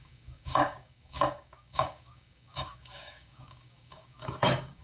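Kitchen knife slicing bell peppers into strips, the blade knocking on the cutting board four times about 0.6 s apart, followed by a louder single knock near the end.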